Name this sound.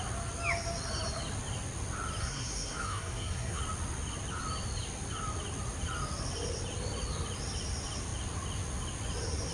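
hornbill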